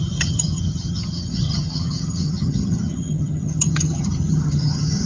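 Light metallic clicks and clinks from the brush cutter's throttle handle and its bolt being handled: two close together under half a second in and a sharper one about three and a half seconds in.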